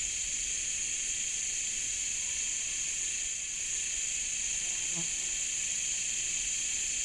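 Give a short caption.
Steady high-pitched hiss and buzz held in several even high bands.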